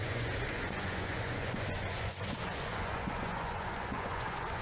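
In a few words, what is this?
footsteps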